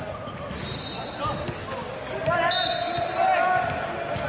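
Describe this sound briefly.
Volleyball being served and hit during a rally, sharp ball impacts in a large echoing gym.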